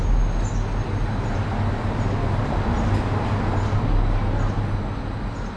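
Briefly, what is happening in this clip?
Steady low hum and hiss of a small noodle-stall kitchen at work, with faint short high chirps scattered through.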